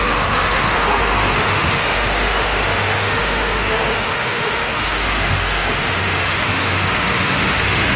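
Steady road noise from a tanker lorry that has just passed: its engine hum and its tyres hissing on the wet, slushy road.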